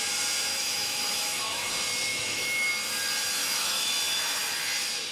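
Steam locomotive in steam, venting with a loud, steady hiss of escaping steam that fades near the end.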